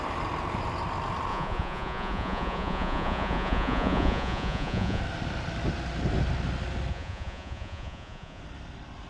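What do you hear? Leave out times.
Route buses driving through a bus terminal.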